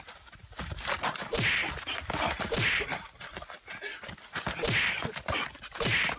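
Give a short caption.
Feet shuffling and scuffing on gravelly dirt as two men spar.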